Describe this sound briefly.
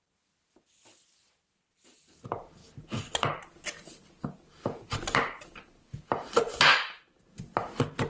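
Kitchen knife chopping a chocolate bar on a wooden cutting board.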